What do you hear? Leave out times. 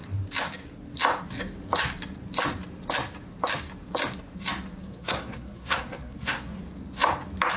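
Santoku-style kitchen knife chopping chives on a wooden cutting board.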